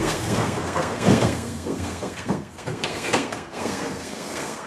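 White foam packaging sheet rustling and scraping as it is peeled off a wooden desktop panel, in uneven strokes with louder ones about a second in and just past three seconds, dying down near the end.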